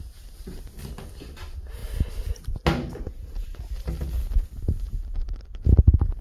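Rumbling handling noise from a handheld phone's microphone, with scattered knocks and footsteps. A louder clatter comes about two and a half seconds in, and heavy thumps come near the end.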